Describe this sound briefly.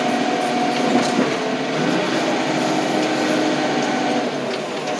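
Loader's diesel engine running steadily as the machine drives with a junk car held in its forks.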